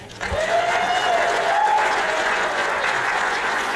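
Audience applause that breaks out about half a second in and holds steady, with one drawn-out cheer rising over it in the first couple of seconds.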